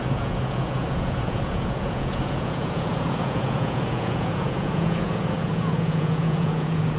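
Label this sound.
car engine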